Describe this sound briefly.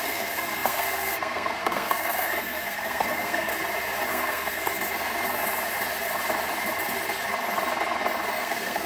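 Small electric motor from an old water pump running steadily with an even hum, spinning the disc of a homemade knife sharpener.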